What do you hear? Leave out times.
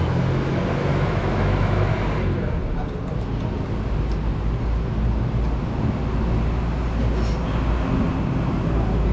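Indistinct voices over a steady low rumble of road traffic.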